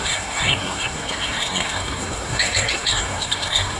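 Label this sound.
bird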